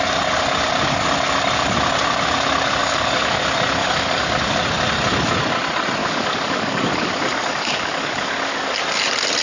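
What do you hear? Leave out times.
Scania S520's 16-litre V8 diesel idling steadily.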